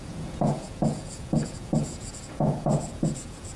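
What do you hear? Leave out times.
Marker pen writing on a whiteboard: about ten short, separate strokes and taps, with faint high squeaks from the marker tip between them.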